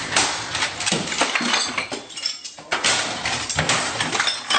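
A computer monitor and keyboard being smashed against a desk: a dense, continuous run of crashes with cracking and shattering debris. It stops abruptly near the end, where a quick string of short pitched sounds begins.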